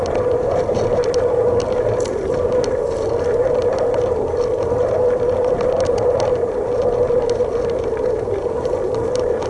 Aukštaitija National Park, Lithuania, old fishing net - old fishing net
recording from ongoing Debris Ecology project: contact microphones on found object - old fishing net in the wind
Ignalina district municipality, Lithuania, 29 April, 15:45